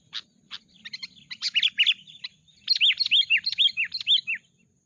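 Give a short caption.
Sooty-headed bulbul (kutilang) calling in bursts of quick, bubbly chattering notes.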